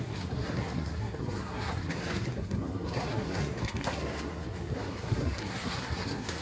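Strong wind buffeting the microphone in a steady low rumble, with choppy lake waves splashing against the plastic hull of a kayak.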